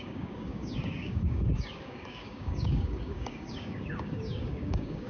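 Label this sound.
bird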